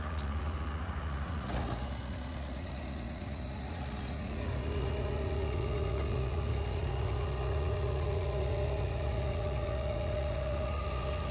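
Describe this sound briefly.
Backhoe loader's diesel engine running.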